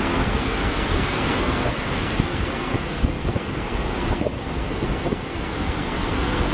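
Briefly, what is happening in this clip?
Shallow surf washing up and back over wet sand at the water's edge, a steady wash with gentle swells, with wind buffeting the microphone.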